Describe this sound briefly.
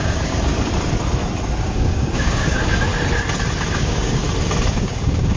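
Petrol racing go-kart's engine running hard at speed, heard close up from the driver's seat, with wind buffeting the camera microphone.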